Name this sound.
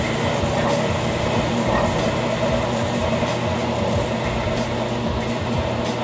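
metal lathe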